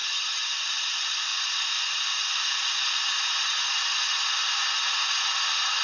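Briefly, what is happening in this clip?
Stainless steel electric kettle heating water.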